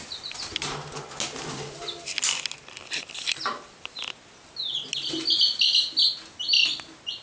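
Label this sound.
chick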